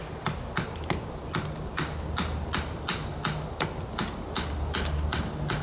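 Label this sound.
batoning knife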